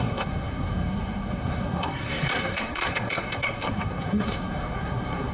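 Ratchet wrench on the caliper bracket bolts of a rear disc brake, giving a quick run of sharp metallic clicks between about one and a half and three and a half seconds in, over a steady low hum.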